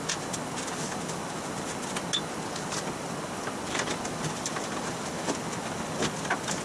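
Blue painter's tape being pulled off its roll and pressed along the edge of an aluminum cowl: scattered short crackles and ticks, with one sharper click about two seconds in.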